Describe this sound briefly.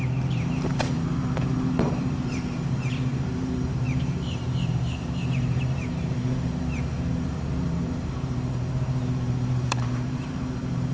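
Birds chirping in short repeated calls over a steady low hum, with three sharp claps.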